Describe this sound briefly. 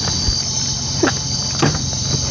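Night insects, crickets, chirring steadily at a high pitch, with a few scattered clicks and knocks.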